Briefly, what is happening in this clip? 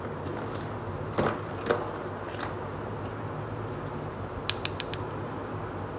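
Small plastic toy pieces clicking and tapping as they are handled.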